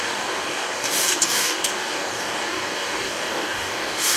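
Steady rushing of air and air-conditioning noise inside a Boeing 737-800 flight deck on final approach with the gear down and flaps at 30. Two short hissing bursts come about a second in and again near the end.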